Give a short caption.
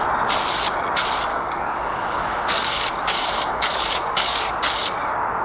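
Aerosol rattle can of silver automotive touch-up paint spraying in short bursts.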